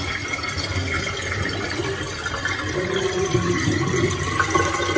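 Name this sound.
sink drain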